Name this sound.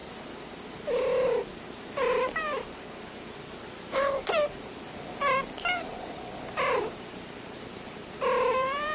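cat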